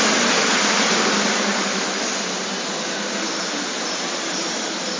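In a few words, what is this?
noise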